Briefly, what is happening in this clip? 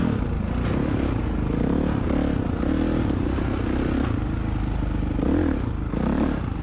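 Dirt bike engine running while ridden, its note rising and falling with the throttle, with rattling from the bike over rough ground.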